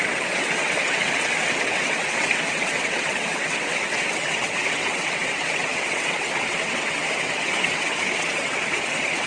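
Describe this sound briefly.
Shallow rocky stream running over stones and small cascades.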